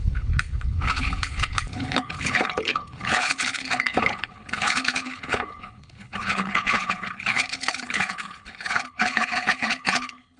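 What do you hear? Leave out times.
Ice cubes clinking and clattering into a thick glass beer mug in irregular bunches as they are shaken loose, the ice sticking and coming out in fits and starts.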